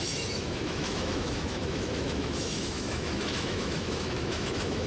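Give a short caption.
Coal cars of a long freight train rolling past close by: a steady loud rumble and clatter of steel wheels on rail, with faint high wheel squeals now and then.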